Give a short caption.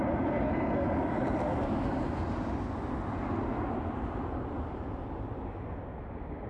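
Boeing 747SP's four jet engines at takeoff power as it lifts off and climbs out: a loud roar that builds to a peak as the jet passes.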